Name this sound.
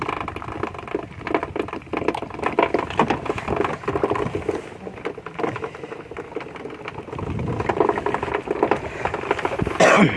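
cough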